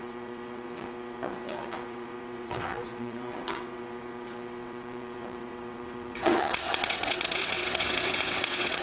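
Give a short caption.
Electric arc welder laying a bead.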